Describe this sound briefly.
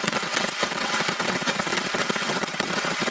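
Buzz Saw consumer firework fountain spraying sparks with a steady hiss.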